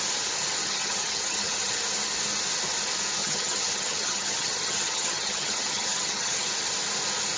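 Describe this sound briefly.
Kitchen faucet running a steady stream of water into a stainless steel sink, a constant even hiss.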